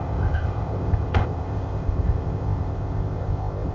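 Passenger train running, heard from inside a sleeper coach: a steady low rumble, with one sharp click about a second in.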